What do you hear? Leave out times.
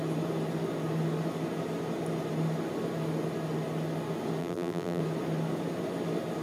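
Steady low electrical hum of an appliance or fan running, with a faint hiss over it and no distinct events.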